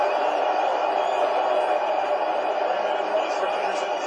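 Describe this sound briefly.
Audio of a televised football game from the TV set: a steady stadium crowd din with the broadcast announcers' voices over it.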